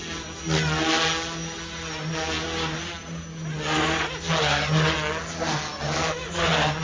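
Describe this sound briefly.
Goosky S2 micro RC helicopter flying, its electric motor and rotor blades giving a steady buzz with a whine that rises and falls again and again as the throttle and blade pitch change through manoeuvres.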